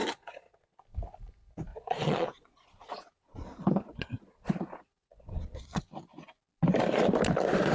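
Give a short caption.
Wood ash being scooped into a plastic bucket and tipped out onto the ground, heard as short, separate bursts of scraping and rustling.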